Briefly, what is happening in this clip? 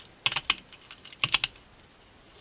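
Kitchen knife filleting a largemouth bass on a plastic cutting board: short scraping rasps as the blade works through the flesh, with scattered clicks and taps of the knife on the board.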